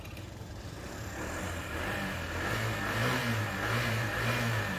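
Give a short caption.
Daelim Couple 50cc scooter engine running and revved in about six short throttle blips, each rising and falling in pitch. The rear wheel does not turn: the drive belt has broken.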